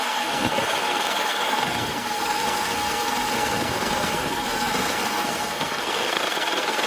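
EM Smart Basic 1 20 W galvo fibre laser engraving a logo into a metal ruler: a steady hiss with a constant mid-pitched tone running through it.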